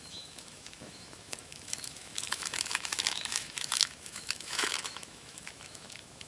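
Plastic wrapper on a block of smoked cheese crinkling in the hands while slices are cut off with a knife: a run of short crackles from about one and a half seconds in, loudest around the middle, fading out near the end.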